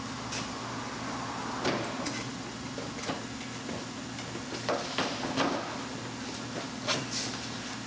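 Scattered plastic clicks and knocks as a Chevrolet Tahoe's front bumper cover and headlight housing are pulled and worked loose by hand, over a steady low hum.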